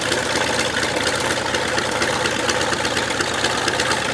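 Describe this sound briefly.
Radial engine of a WWII Grumman Wildcat fighter idling steadily, its propeller turning.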